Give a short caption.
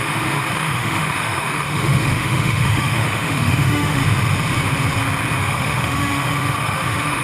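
Yamaha YZF-R6's inline-four engine pulling at speed.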